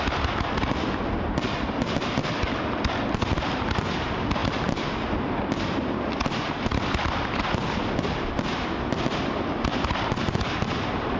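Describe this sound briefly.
Aerial fireworks display.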